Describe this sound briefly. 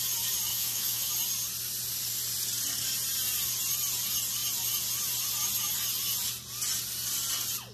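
Small air grinder whirring at high speed as it rounds off the sharp edges of a scrap-wood tool, its pitch wavering as it is pressed into the wood.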